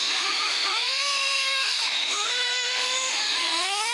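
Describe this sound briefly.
The small nitro engines of several 1/8-scale RC off-road buggies racing, their buzz overlapping and rising and falling in pitch again and again as the cars accelerate and back off.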